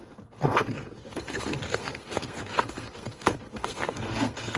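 A fabric tool bag rustling, with small items clicking and knocking, as hands rummage through it. The handling noise comes in uneven scrapes and taps, with a louder rustle about a second in.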